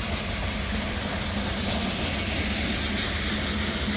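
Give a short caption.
Freight train cars (tank cars and covered hoppers) rolling past at a steady pace.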